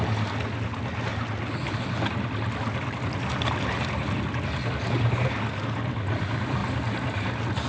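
Water sloshing and splashing against the side of a small boat as a sailfish is hauled out of the sea, with wind on the microphone and a steady low hum underneath.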